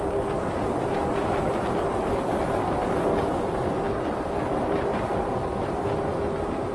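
Steady road noise of a car driving: tyres running on grooved concrete pavement, with a faint constant hum.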